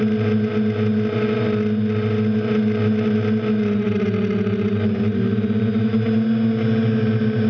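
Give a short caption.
Quadcopter's electric motors and propellers whining steadily, heard up close from the craft's own camera.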